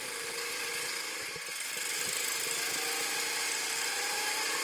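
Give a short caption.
Go-kart engine heard on board while lapping, its pitch rising and falling repeatedly as the driver accelerates out of corners and lifts off into them. A few sharp knocks cut through.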